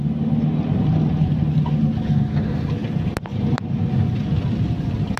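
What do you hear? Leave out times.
A road vehicle driving at a steady speed, heard from inside: a continuous low engine hum and road noise, with scattered clicks and rattles.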